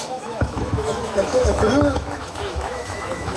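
Indistinct voices talking off-microphone, with a few dull low thumps.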